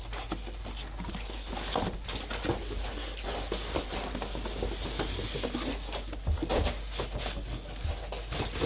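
Cardboard packaging of a toy remote-control car being handled: the box pushed across a tiled floor and the inner box slid out of its printed sleeve, with rustling, scraping and scattered light knocks, the loudest about two seconds in.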